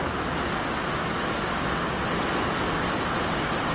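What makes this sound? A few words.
rifle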